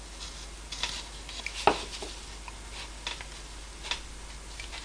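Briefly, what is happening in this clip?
Flexcut roughing knife slicing basswood (lime) in short, irregular strokes: soft scraping cuts broken by sharp clicks.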